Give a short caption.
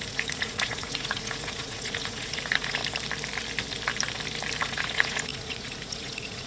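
Panko-and-Parmesan-breaded fish pieces frying in hot peanut oil in a pan, a steady crackling sizzle of many small pops.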